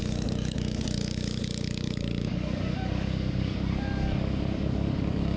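Go-kart's Predator 212 single-cylinder four-stroke engine with a stage one kit running hard as the kart launches and pulls away. The engine note steps down a little about two and a half seconds in.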